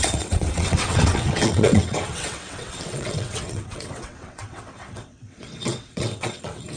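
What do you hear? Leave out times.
Paws of kittens and a Shiba Inu padding and scuffling on tatami mats and a wooden floor, with irregular soft thumps as the kittens bat a small ball around.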